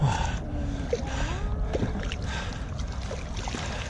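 Water splashing as carp are tipped out of a keep net over the boat's side and thrash free at the surface, in several short splashes over a steady low rumble.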